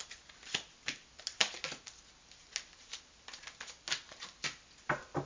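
A tarot deck being shuffled and handled by hand: a quiet run of short, irregular card snaps and slaps.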